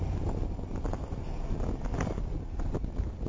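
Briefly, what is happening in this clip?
Wind buffeting the microphone on a ferry's open deck.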